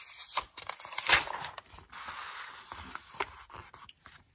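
A page of a paperback book being turned and handled: quiet, irregular paper rustling and crinkling with several sharp ticks.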